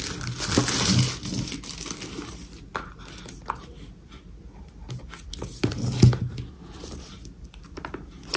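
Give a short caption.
Clear plastic shrink-wrap being torn and peeled off a cardboard Apple Watch box, crinkling and crackling in irregular bursts, with a few sharp clicks.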